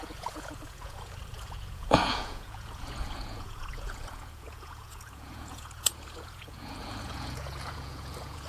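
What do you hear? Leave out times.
Steady low rumble of wind buffeting the microphone.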